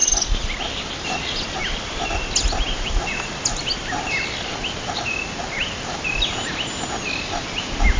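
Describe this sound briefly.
Wild birds calling.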